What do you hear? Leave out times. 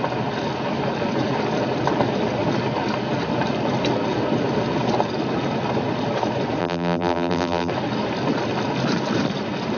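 Car tyres rolling over a gravel road, heard from inside the cabin: a steady, dense rumble of road noise.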